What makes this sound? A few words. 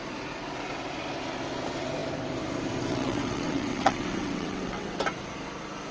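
amplifier cabinet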